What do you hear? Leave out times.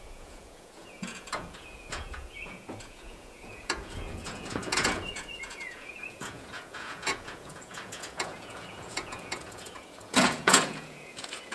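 Scattered clanks and knocks of metal gear and tie-down straps being handled at a trailer.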